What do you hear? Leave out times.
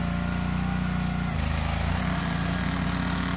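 Engine of a tracked stump grinder running steadily under load while its cutting wheel grinds a pine stump into chips.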